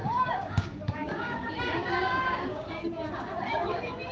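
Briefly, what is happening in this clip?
Many high-pitched voices of teenage girls shouting and chattering over one another during a ball game.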